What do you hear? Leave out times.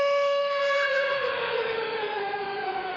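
A siren wailing: the tone climbs to a steady high pitch, holds there.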